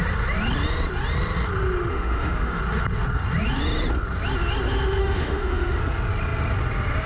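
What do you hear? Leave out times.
Brushless electric motor and drivetrain of a Vaterra Twin Hammers RC buggy whining as the throttle is worked, the pitch repeatedly rising and falling, over a heavy rumble as its paddle tyres churn through sand. It is heard up close from a camera mounted on the buggy itself.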